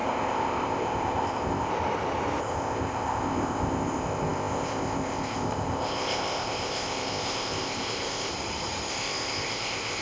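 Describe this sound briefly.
Running noise inside an MTR M-Train metro car at speed: a steady loud rumble with a constant hum.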